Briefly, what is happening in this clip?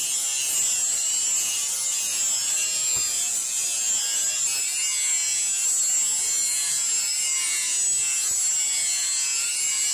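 Electric angle grinder with a flap disc grinding a steel knife blade: a steady high motor whine over a harsh grinding hiss.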